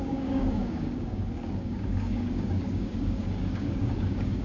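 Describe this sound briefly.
Hydraulic excavator's diesel engine and hydraulic pumps running steadily under load while the boom and bucket are worked, heard from inside the operator's cab.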